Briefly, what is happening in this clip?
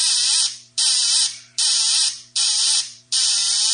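Piezo buzzer of a homemade MkII pinpointer metal detector beeping each time metal comes near its search coil: many separate buzzy beeps of varying length, some in quick runs and some held longer, with a slight bend in pitch.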